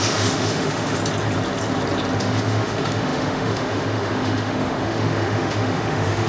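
Soybean cutlets sizzling and crackling in hot oil in a kadai as they are slid in one at a time for shallow frying, over a steady low hum.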